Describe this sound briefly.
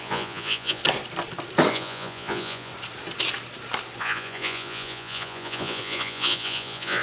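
A sheet of sandpaper being folded, creased and wrapped around a small wooden sanding block by hand: irregular crinkles, scrapes and light clicks.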